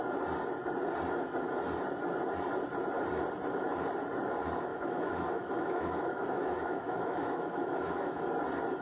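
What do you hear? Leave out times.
Large, slow-running stationary engine.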